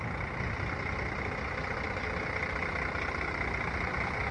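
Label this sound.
truck engine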